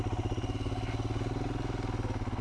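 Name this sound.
motorcycle engine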